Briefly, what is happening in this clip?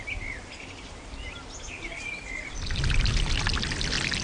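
Birds chirping faintly over a low rumble.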